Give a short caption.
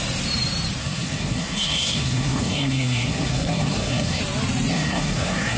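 Motorcycle engines running amid a large crowd of many people talking at once. A dense, steady mix with no pauses.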